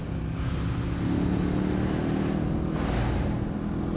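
Italika DT 125 motorcycle's single-cylinder four-stroke engine running under way, its pitch rising a little as it pulls ahead. A rush of wind and road noise swells about three seconds in.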